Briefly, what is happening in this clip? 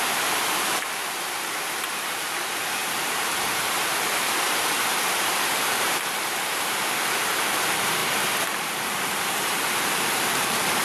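Heavy thunderstorm rain pouring steadily, a dense even hiss.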